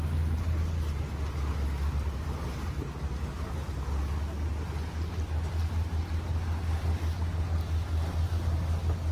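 A motorized abra water taxi's engine running with a steady low drone, with water and wind noise over it as the boat crosses the creek.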